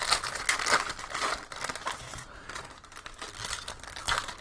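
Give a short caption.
Plastic wrapping of a hockey trading-card box and its card packs being torn open and crinkled by hand, rustling on and off.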